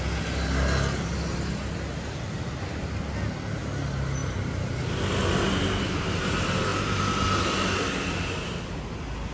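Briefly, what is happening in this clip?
Road traffic: a steady low rumble of vehicle engines and tyres that swells and fades several times as vehicles pass.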